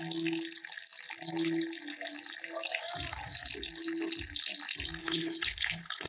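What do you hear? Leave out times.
A thin stream of seawater runs out of a hole drilled in the bottom of a sailboat's lead-ballasted keel and splashes onto gravel, a sign that water has got inside the hull.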